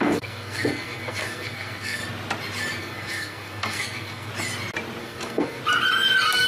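Notched wooden slats knocking against one another and the bench top as they are laid down and slotted into a lattice, a sharp clack roughly every second. Near the end a high squeal lasts about a second.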